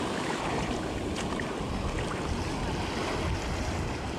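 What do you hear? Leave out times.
Small ocean waves washing up and sliding back on a sandy shore, a steady surf wash, with wind buffeting the microphone.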